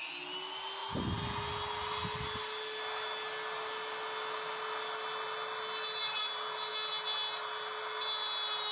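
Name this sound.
rotary tool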